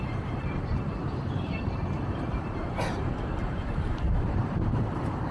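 City street ambience: a steady low rumble of traffic, with a sharp click about three seconds in and a low thump about four and a half seconds in.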